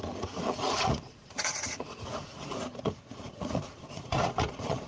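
A hand rummaging inside a cardboard box, reaching in for coins: irregular scraping and rustling with light knocks against the cardboard, and a short louder rustle near the middle.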